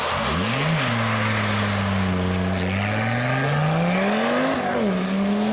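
Audi quattro rally car's turbocharged inline five-cylinder engine passing hard: the revs climb sharply in the first second, ease off for a couple of seconds, then climb again, with a quick drop at an upshift just before five seconds in.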